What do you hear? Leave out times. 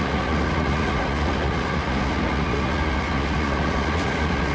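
Hankyu 8200 series electric train running at speed between stations: steady rolling noise with faint steady whining tones from its Toshiba GTO-inverter drive.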